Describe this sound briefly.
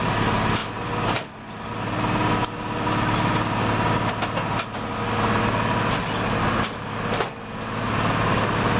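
Railway track tamping machine at work: its diesel engine runs with a steady low hum under louder working noise.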